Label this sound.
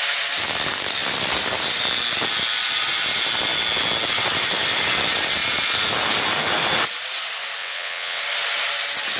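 angle grinder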